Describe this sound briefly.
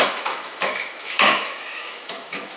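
Light metallic clicks and scrapes of needle-nose pliers bending copper wires onto the screw terminals of a GFI receptacle. They come in irregular clusters, with a few sharper single ticks.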